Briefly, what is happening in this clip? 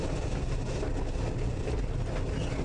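Steady running noise inside the North Shore Line 749 electric interurban car as it rolls along the track: an even, loud rumble of the car in motion.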